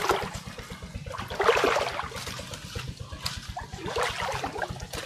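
Pond water splashing and sloshing in three surges, near the start, about one and a half seconds in and about three and a half seconds in, over a low steady throb.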